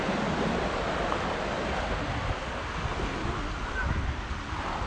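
Sea surf washing onto a sandy beach, a steady wash of noise, with wind buffeting the microphone in a low, fluttering rumble.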